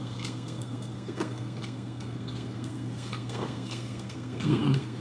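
Two people chewing soft glazed donuts: faint mouth clicks over a steady low hum, with a short hummed "mm" near the end.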